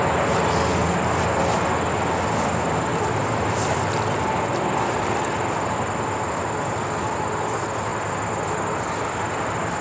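Steady high-pitched trill of insects over a constant background hiss.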